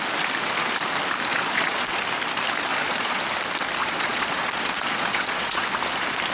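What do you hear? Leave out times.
Heavy rain falling: a steady hiss with many sharp, close drop hits scattered all through it.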